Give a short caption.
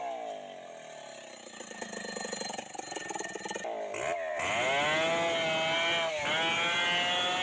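Stihl 070 two-stroke chainsaw.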